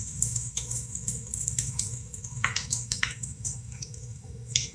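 Oats-coated chicken pieces frying in hot oil in a kadai: faint sizzling with many scattered small pops and crackles.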